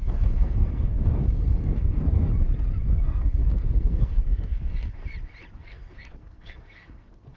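Wind buffeting the microphone, a loud low rumble, that dies down about five seconds in.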